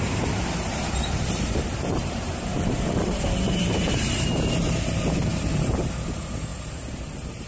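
Road traffic: a tour bus passing close by with its engine and tyre noise, followed by other vehicles approaching and going past; the sound swells a few times in the middle and fades toward the end.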